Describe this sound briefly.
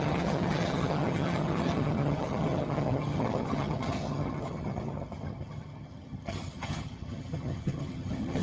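Passenger train coaches running along the track, heard from on board: a steady loud rush of wheels and rails with clickety-clack over the rail joints.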